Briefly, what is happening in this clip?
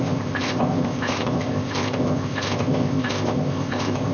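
Metal shaper running and planing an aluminium block: a steady motor hum under a regular, rapid clicking that repeats with the ram's strokes.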